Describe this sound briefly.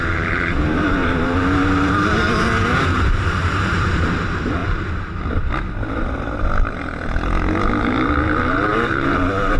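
KTM 250 SX two-stroke motocross bike racing, its engine revving up and falling back again and again as the throttle is opened and shut.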